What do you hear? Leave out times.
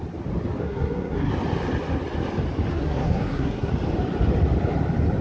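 Wind buffeting the microphone on a ferry's open upper deck, over the steady rush of harbour water along the moving hull.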